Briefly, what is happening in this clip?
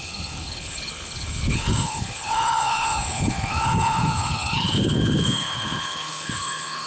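Whine of a small RC foam aerobatic airplane's electric motor and propeller, its pitch rising and dipping several times with throttle changes.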